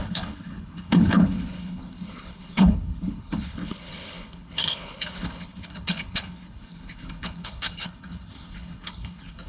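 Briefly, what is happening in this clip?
Metal clicks and clinks of drum brake parts being handled and fitted: shoes, springs and hardware on the backing plate of a 1973 Dodge Dart's front drum brake, with hand tools knocking against them.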